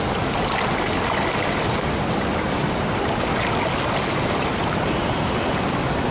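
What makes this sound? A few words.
swimming splashes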